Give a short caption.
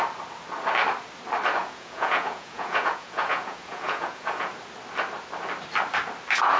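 Ball rolling around the plastic track of a Catit Senses circuit cat toy, batted along by a kitten.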